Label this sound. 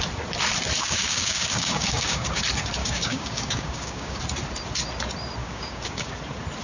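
footsteps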